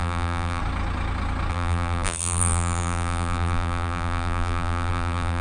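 HOWO 371 dump truck's diesel engine idling steadily. About two seconds in, a short sharp hiss of air with a falling whistle as the dump-body control lever is shifted to raise the box.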